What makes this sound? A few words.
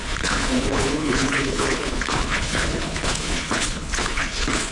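footsteps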